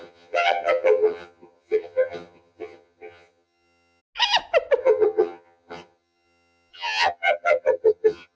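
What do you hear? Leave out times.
Spotted hyena giggling: four bouts of rapid, short yelping notes that slide down in pitch.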